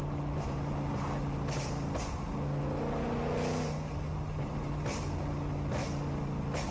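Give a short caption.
Ford Mustang GT's 5.0 V8 running under way, heard from inside the cabin.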